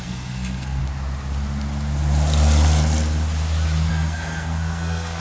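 A motor vehicle's engine running close by, a loud steady low drone that swells about halfway through.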